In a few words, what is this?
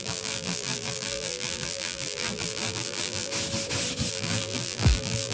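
scrub brush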